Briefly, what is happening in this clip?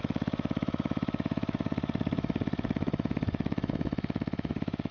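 5 hp Briggs & Stratton single-cylinder four-stroke lawnmower engine fitted to a bicycle, running steadily at idle.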